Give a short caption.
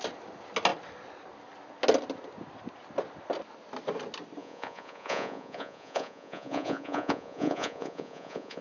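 Irregular clicks, taps and knocks as the door of a Zenith STOL CH 750 light aircraft and its hinge fittings are worked by hand at the door opening.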